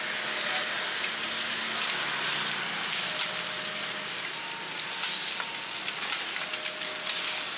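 Eggs frying in hot oil on a large flat pan, a steady crackling sizzle.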